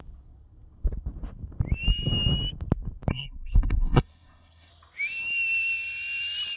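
Plum-headed parakeet calling: a held high whistle about two seconds in, two short notes, then a longer steady whistle of about a second and a half, with short chirps near the end. Loud low thumps and rustling run under the first four seconds.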